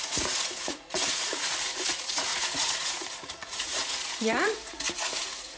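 A hand stirring a box full of small folded paper slips, a continuous dry rustling and crinkling as the raffle slips are mixed.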